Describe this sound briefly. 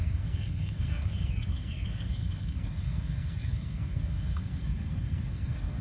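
Steady low outdoor rumble.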